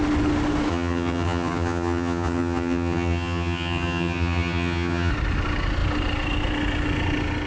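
Steady mechanical hum with a low rumble and one constant droning tone, like a motor or fan running outdoors; it cuts in and out abruptly.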